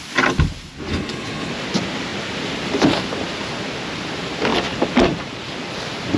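A handful of knocks and clunks from things being handled and moved around, the loudest about five seconds in.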